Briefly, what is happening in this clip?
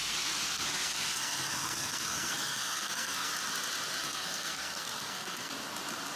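N gauge model train running on TOMIX cant track: a steady rain-like hiss of wheels and motor that slowly fades.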